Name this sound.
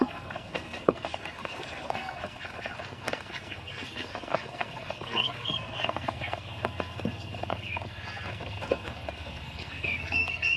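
duckling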